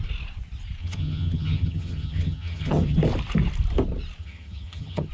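Low rumble of wind on the microphone, with a few short knocks and handling noises around the boat between about two and a half and three and a half seconds in.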